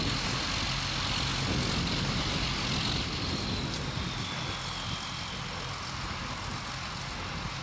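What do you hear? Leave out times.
John Deere tractors' diesel engines working hard as one tractor tries to pull another out of the mud. A high whine rides over the engine note.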